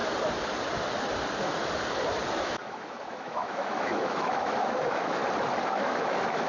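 Waterfall water rushing steadily. A little over two and a half seconds in, the sound drops suddenly, then comes back louder from about three and a half seconds in.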